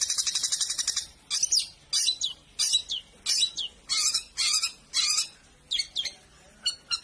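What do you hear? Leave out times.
Long-tailed shrike (cendet) singing.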